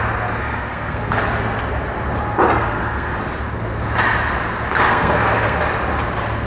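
Ice hockey play on the rink: skates scraping and carving on the ice, with sharp knocks of sticks, puck or boards, the loudest about two and a half seconds in, over a steady low hum.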